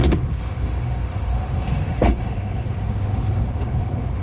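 A few sharp clicks and a knock at the start, then one solid thump about two seconds in, over a steady low rumble: the pickup's rear door being handled and shut.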